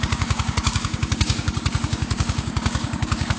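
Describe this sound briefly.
A small engine running steadily at a constant rapid beat.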